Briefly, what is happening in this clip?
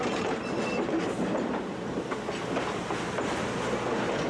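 Passenger train cars rolling past at close range: a steady rumble of steel wheels on rail, with brief high wheel squeals now and then.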